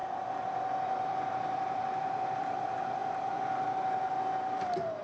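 Spindle of a Bridgeport EZ-Trak CNC knee mill running in its low speed range, a steady whine. Near the end the pitch falls as the spindle begins to wind down.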